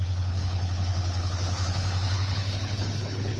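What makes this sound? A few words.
diesel train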